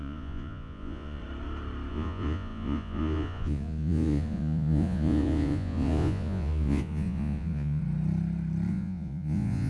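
Polaris Sportsman XP 1000 ATV engine running steadily at first, then revving up and down again and again from about three and a half seconds in as the ATV climbs a rough trail, its loudest stretch, before settling steadier near the end.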